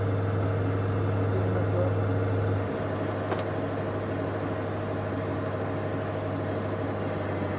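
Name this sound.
tractor engine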